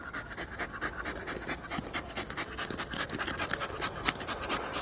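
Poodle panting in a quick, even rhythm, tired out from digging.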